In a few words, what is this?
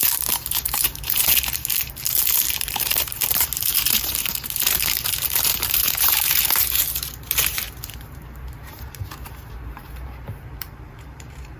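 plastic wrapping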